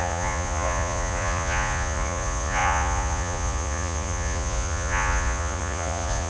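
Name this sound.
hound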